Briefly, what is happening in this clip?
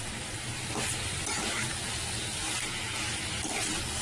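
A spatula stirring and scraping through a thick masala curry of drumsticks and raw mango frying in a metal pan.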